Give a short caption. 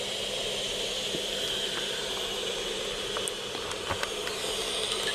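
Bat detector output picking up lesser horseshoe bats: a steady hiss with a constant high tone from their echolocation calls, with scattered faint clicks.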